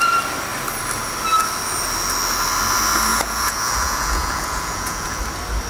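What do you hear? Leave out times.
H0-scale model trams running on a layout: a steady high whine of small electric motors and wheels on track.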